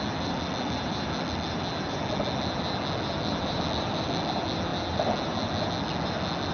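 Insects chirping steadily in a high-pitched, pulsing chorus over a low rush of background noise. The chirping stops abruptly near the end.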